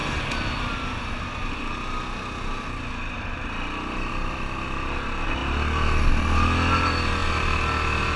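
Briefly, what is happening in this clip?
ATV engine running under changing throttle, its pitch rising and falling.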